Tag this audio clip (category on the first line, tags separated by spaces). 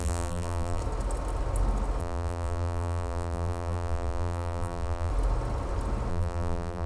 Sound effects > Objects / House appliances
Blue-brand Blue-Snowball bubbling can carbonated cup fizz foley plastic pour soda soda-can